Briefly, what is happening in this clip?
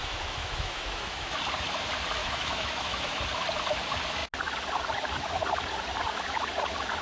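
Shallow forest stream running and trickling over stones in a steady rush of water. The sound changes abruptly a few times as it cuts between spots along the stream.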